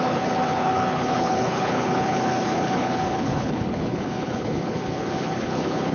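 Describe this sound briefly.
1993 Almar Sounder 22 jet boat running under way at steady speed, its Ford 460 V8 gas engine and jet drive making a steady drone over the rush of water.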